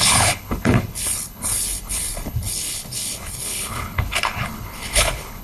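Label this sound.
wood scraping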